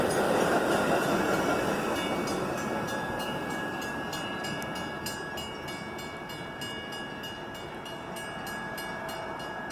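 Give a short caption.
Metra commuter train, a diesel locomotive hauling bilevel passenger coaches, passing at speed.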